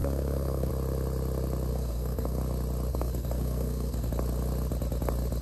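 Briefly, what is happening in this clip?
BMW E92 started for the first time through a newly installed exhaust.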